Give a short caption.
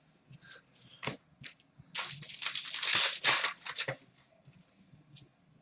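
Plastic trading-card pack wrappers being torn open and crinkled in the hands, in about five separate bursts with small clicks and rustles between them.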